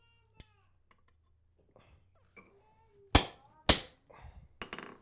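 Two sharp hammer blows about half a second apart on a steel punch held on a steel backplate over a bolster, each a loud ringing metal strike, driving a rectangular hole for the handle's lugs. Light handling and scraping of metal before and after.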